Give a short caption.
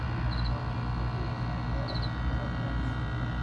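Steady low hum of aquarium aeration equipment.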